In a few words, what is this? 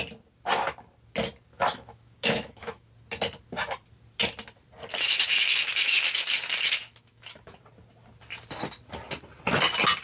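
toy kitchen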